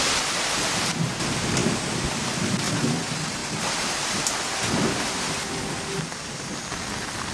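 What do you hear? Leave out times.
Thunder over steady rain.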